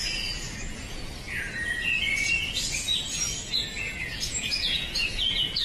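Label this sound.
birds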